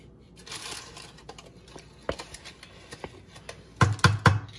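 Spatula scraping thick cake batter out of a mixing bowl into a lined cake pan, with scattered small clicks. About four seconds in comes a quick run of about five loud knocks against the bowl and pan.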